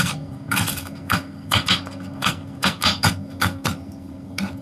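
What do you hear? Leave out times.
A chef's knife chopping quickly on a wooden cutting board, dicing peppers and a potato, in runs of rapid taps with short pauses.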